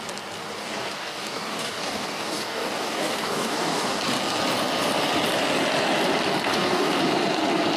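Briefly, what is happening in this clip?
Model trains running on layout track: a steady rattling rush of wheels and motors.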